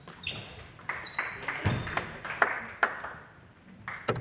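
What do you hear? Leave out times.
Table tennis balls clicking off bats and tables in rallies at two tables, the knocks coming in quick runs, with several short high-pitched squeaks in between, likely shoes on the hall floor.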